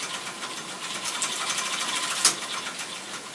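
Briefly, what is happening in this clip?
The plastic gear train of a K'Nex grandfather clock clicks rapidly as a subsidiary weight is lifted by hand.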